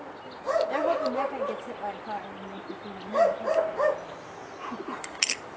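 A dog barking and yipping in two short runs, about a second in and again about three and a half seconds in, with a sharp click near the end.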